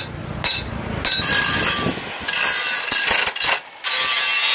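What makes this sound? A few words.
angle grinder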